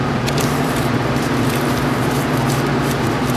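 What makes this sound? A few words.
clamps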